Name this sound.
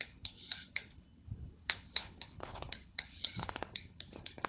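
clicks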